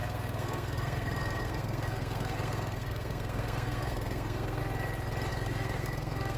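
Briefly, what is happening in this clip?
1971 John Deere 140 H3 garden tractor's single-cylinder Kohler engine running steadily under load while pulling a sleeve-hitch moldboard plow through the ground.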